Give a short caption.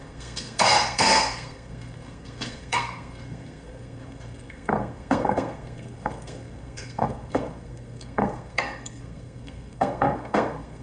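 Metal utensils clinking and scraping against a glass mixing bowl and glass Pyrex baking dishes while cheese filling is scooped and spread.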